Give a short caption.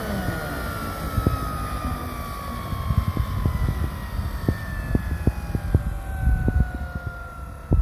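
Scale model Sikorsky S-76 helicopter shutting down.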